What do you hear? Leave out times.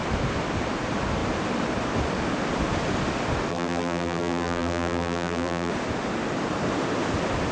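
Sea surf breaking and washing over a boulder beach, a steady hiss.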